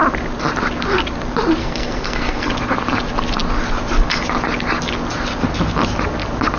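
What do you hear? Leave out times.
Chihuahua gnawing and crunching a dried, crispy duck knee cartilage treat: a steady run of irregular crisp crunches and bites.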